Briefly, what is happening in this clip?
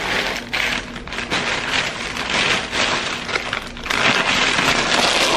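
Plastic bags and plastic food packaging rustling and crinkling as groceries are unpacked and handled.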